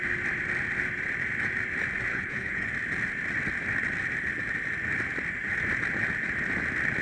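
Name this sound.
motorcycle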